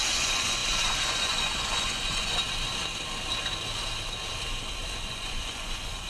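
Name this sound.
court drag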